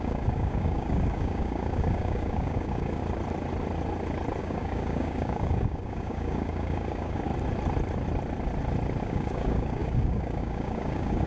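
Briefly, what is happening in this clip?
Single-engine light airplane's piston engine idling steadily, with its propeller turning, heard close up from under the wing.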